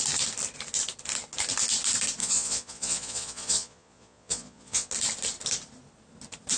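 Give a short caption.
Foil wrapper of a Pokémon booster pack crinkling and crackling in irregular spurts as it is slowly and carefully opened by hand.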